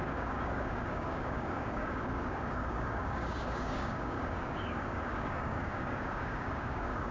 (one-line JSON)
{"title": "Levee Floodgate, Valley Park, Missouri, USA - Floodgate", "date": "2020-12-06 15:40:00", "description": "Recording from bridge of cars passing through floodgate of Valley Park Meramec Levee. Someone is mowing their lawn.", "latitude": "38.55", "longitude": "-90.47", "altitude": "129", "timezone": "America/Chicago"}